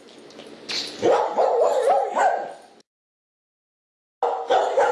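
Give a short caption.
Repeated short animal calls in quick succession.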